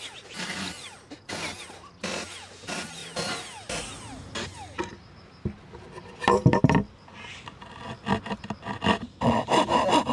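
Cordless drill boring into a wooden board in short bursts, its motor pitch rising and falling. After a short lull come rapid, rhythmic strokes of a narrow saw blade cutting through the board, loudest near the end.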